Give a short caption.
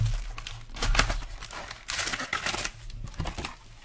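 Hockey card packs being torn open by hand: plastic wrappers tearing and crinkling in irregular bursts, with the rustle of the box and packs being handled.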